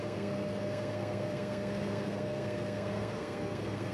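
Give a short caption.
Soundproofed 500 kVA Doosan diesel generator set running steadily under a load test, stepped from about three-quarters to its full 400 kW: a continuous engine drone with a steady high tone over it.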